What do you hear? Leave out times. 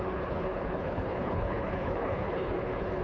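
Izuhakone Railway 1100 series (ex-Seibu 701 series) electric train running steadily at speed, heard from inside the cab of its motor car: a steady whine from the traction motors and gears over the rumble of the wheels on the rails.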